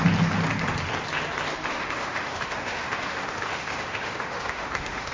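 Audience applauding with many quick claps, right as the band's last note stops at the very start.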